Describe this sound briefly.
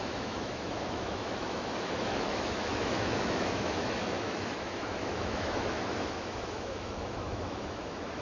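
Sea surf breaking on a sandy beach.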